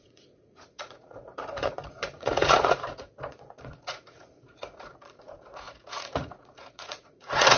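Irregular plastic clicks, clatter and rubbing from hands handling batteries and the plastic body of a Nerf Vulcan EBF-25 blaster, with two louder bursts of handling noise, about two seconds in and near the end.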